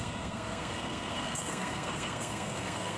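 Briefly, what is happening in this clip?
Diesel locomotive-hauled passenger train passing close at speed, its wheels rumbling and clacking over the rail joints.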